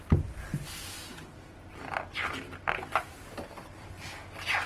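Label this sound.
book pages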